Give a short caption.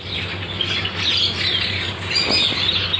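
A flock of violet-blue masked lovebirds chattering: a constant stream of rapid, high, sweeping chirps and squawks, over a steady low hum.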